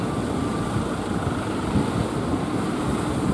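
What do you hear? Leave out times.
Steady drone of wooden fishing boats' engines mixed with the wash of surf.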